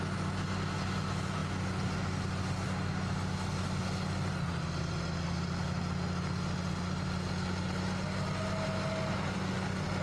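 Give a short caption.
Cat D6M LGP crawler bulldozer's diesel engine running under load while pushing soil.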